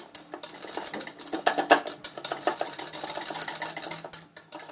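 Wire whisk beating a thick cream mixture in a ceramic bowl by hand: fast, even clicking and tapping of the wires against the bowl that stops a little past four seconds in.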